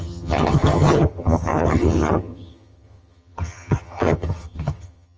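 Handling noise close to the microphone: a paper surgical face mask rustles and rubs against it, with knocks as the camera is moved. There are two bursts, one in the first two and a half seconds and another around four seconds in, with a brief silence between them.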